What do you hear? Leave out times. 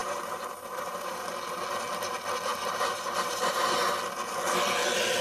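Flame of a small gas-welding torch hissing steadily on a steel pipe.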